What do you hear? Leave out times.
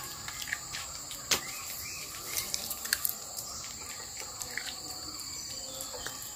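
Indian Spitz puppy eating dry kibble from a stainless steel bowl: faint, scattered clicks and crunches of kibble against the steel.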